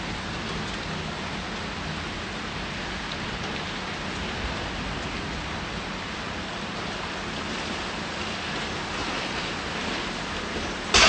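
Steady rain falling, an even hiss with no pitch. Just before the end there is a short, loud rush of noise.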